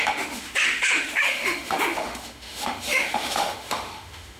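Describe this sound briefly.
Lhasa apso puppy barking.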